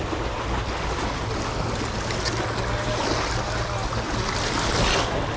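Strong wind buffeting the microphone over the wash of sea waves against the breakwater, a steady rushing noise that swells about four and a half seconds in.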